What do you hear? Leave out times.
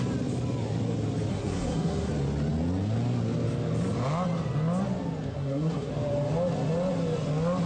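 Motorcycle engine revving up and down over and over.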